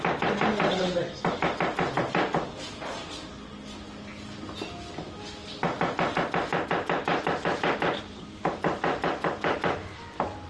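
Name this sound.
knife chopping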